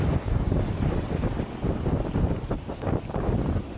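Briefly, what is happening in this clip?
Strong wind buffeting the microphone over choppy sea waves breaking against rock armour.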